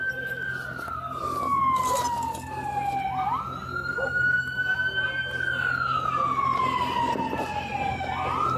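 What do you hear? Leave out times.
Emergency vehicle siren on a wail setting. Each cycle jumps quickly up in pitch, holds briefly.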